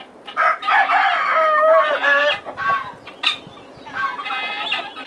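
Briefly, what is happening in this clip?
Farmyard chickens clucking and a rooster crowing, mixed with the rustle of a peacock shaking its fanned train.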